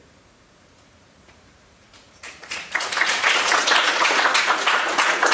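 Audience applauding: many hands clapping, starting about two and a half seconds in and quickly growing loud.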